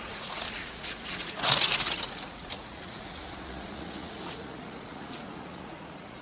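Steady city street ambience with traffic noise, with a louder rush of hiss about one and a half seconds in.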